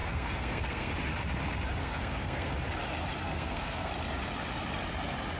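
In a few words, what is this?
traffic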